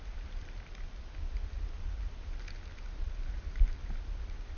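Wind buffeting the microphone of a skier's camera during a fast run through deep powder, a low unsteady rumble with a few faint ticks and one sharp knock about four seconds in.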